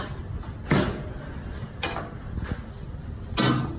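Knife work on a large raw beef rib roast on a plastic cutting board: four sharp knocks and scrapes, the loudest near the end, over a steady low hum.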